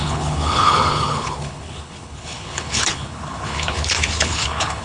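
Foil MRE retort pouch being pulled open by hand: soft rustling and crinkling, with a few short crackles about three and four seconds in.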